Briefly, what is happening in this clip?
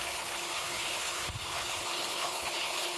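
Biax power scraper running, its reciprocating blade scraping across the cast-iron ways of a metal planer's cross head.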